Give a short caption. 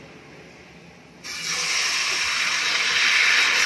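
Dosa batter sizzling on a hot griddle (tawa).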